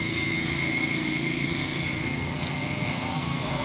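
Steady motor hum with a thin, high whine held throughout, unchanging in level.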